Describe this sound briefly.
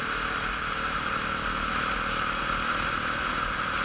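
A vehicle engine running on the move, its pitch rising and falling over a steady hiss of road and wind noise.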